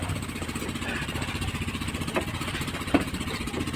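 A small engine running steadily, with a sharp knock a little after three seconds in.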